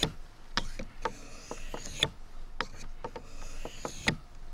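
Knife blade being pushed in slicing strokes across a wet 800-grit Japanese water stone, the coarsest of three sharpening stones: a short scraping rasp with a light click about twice a second.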